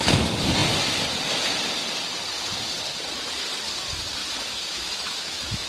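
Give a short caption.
Polar bear splashing in a pool while playing with a plastic float toy.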